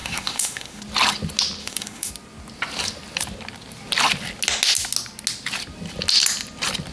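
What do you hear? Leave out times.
Thick, glossy white Elmer's Gue Cookies and Cream slime being stretched, squeezed and poked by hand, giving irregular crackling clicks and pops.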